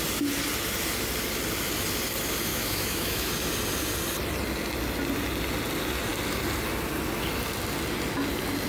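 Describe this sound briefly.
Minced chicken sizzling in a hot oiled pan with onion and garlic, stirred and pushed with a wooden spatula. A few scrapes and knocks of the spatula on the pan.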